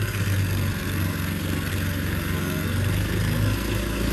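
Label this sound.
outboard motor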